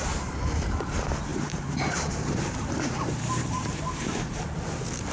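Light rustling and scattered small clicks from a nonwoven garden cover being handled over soil and snow.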